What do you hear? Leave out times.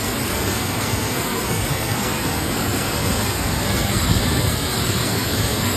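Waterfall pouring over rock into a pool: a steady rush of falling water.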